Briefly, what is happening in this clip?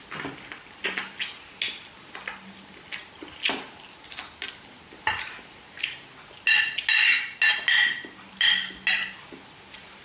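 Metal spoon and fork clinking and scraping against plates while eating, in scattered short clicks.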